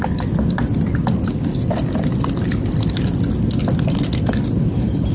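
Soy sauce poured and shaken from a small bottle onto sliced raw fish in a plastic tub: faint drips and small scattered clicks over a steady low rush.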